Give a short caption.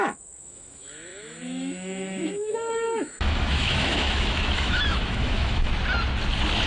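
Cows mooing.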